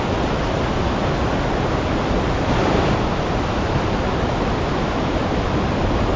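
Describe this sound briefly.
Waterfall pouring steadily: a dense, even rush of falling water close to the microphone.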